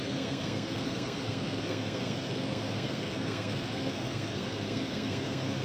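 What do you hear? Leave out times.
Loose river gravel rattling and rushing continuously as a barge's cargo is unloaded, an even steady roar with a faint steady hum underneath.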